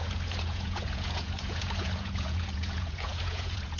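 Patin catfish thrashing in a crowded holding net as they are scooped out, with irregular sharp splashes and slaps of water. A steady low hum runs underneath.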